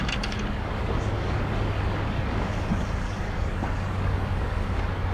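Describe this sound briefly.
Steady outdoor background noise with a low engine-like hum.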